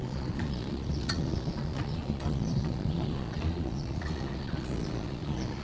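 Friesian horse in harness pulling a four-wheeled carriage over arena sand: a steady low rumble of hooves and wheels with a few light knocks, and faint high chirps above it.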